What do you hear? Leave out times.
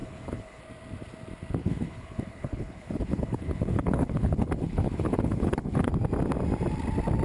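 Wheels rolling and rattling over paving, with wind buffeting the microphone during a ride on an electric mountainboard.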